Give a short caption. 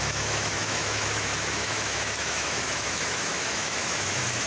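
Heavy rain falling steadily on a wet asphalt street, an even hiss without a break.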